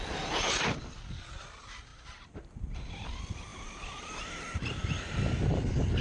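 Electric RC monster trucks driving on dirt, their brushless motors whining up and down in pitch as the throttle is worked. A short rush of noise comes about a second in, and a low rumbling builds near the end.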